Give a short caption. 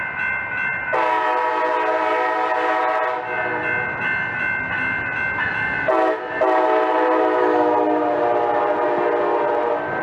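Crossing bells ring steadily while a Coaster Siemens SC-44 locomotive approaches and sounds its horn in three blasts, the last one the longest.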